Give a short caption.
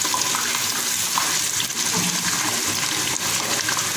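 Eggplant slices sizzling as they fry in hot oil in a nonstick pot, with a wooden spatula stirring and turning them, giving light scrapes and taps over the steady hiss.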